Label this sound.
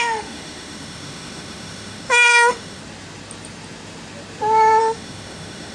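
cat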